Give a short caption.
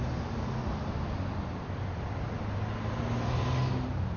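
City street traffic noise.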